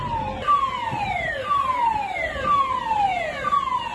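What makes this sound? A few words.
siren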